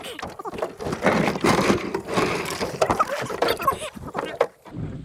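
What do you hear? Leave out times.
Irregular knocking and clattering of people and gear moving about in a small john boat, with some indistinct voices.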